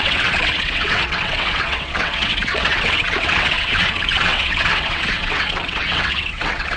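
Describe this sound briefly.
Water from a fountain jet splashing and rushing steadily.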